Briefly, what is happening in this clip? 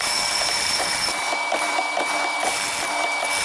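Woodworking power tool cutting into wood: a steady high whine over a rasping cut with many small ticks. The sound changes abruptly several times.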